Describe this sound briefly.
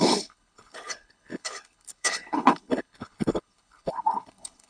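A metal spatula clinking and scraping against a skillet of frying eggs: a few short, separate strokes.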